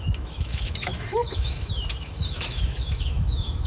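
Small birds chirping in a run of short, falling chirps, over a steady low rumble of wind on the microphone. A few sharp clicks come through as well.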